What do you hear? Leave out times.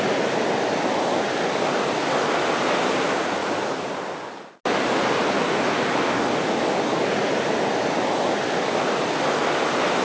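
Ocean surf washing onto a beach, with wind rushing over the microphone, in several clips joined by fade-outs and cuts.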